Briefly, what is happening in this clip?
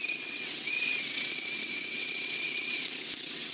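Engines of the pacing motorcycles in a stayer race running as they lap the velodrome, a continuous engine hum.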